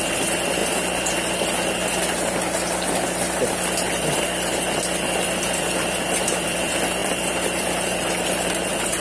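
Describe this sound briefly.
Water pouring from a pipe into a rack of aquarium tanks and splashing, over the steady hum of an electric water pump. The sound is even throughout.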